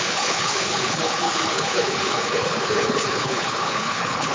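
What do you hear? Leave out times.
City street ambience: indistinct voices of passersby over a steady wash of traffic noise.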